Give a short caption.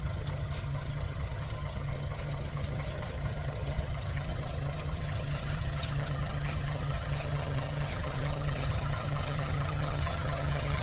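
A truck engine idling with a steady low rumble that grows slowly louder.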